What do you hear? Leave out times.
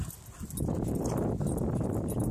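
Two dogs playing and chasing each other on grass, with repeated bursts of rough low noise from their running and play.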